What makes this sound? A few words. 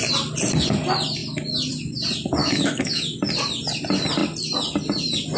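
bird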